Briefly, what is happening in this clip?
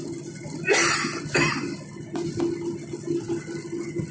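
Jet airliner cabin noise during the landing roll on the runway with the ground spoilers up: a steady rushing roar over a low hum.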